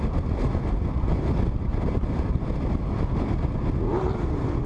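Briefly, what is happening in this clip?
Nissan Skyline R32 GT-R cruising at a steady road speed, heard through a camera mounted on the outside of the car.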